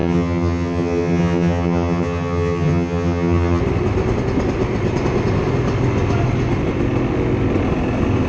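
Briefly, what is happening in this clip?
Dirt bike engine running as the motocross bike is ridden slowly through a concrete tunnel and underground hall.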